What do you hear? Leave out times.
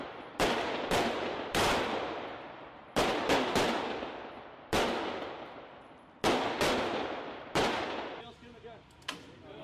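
Carbines fired by a line of shooters on an indoor range: rapid, overlapping shots that ring on in the hall's echo. Long strings of fire come early.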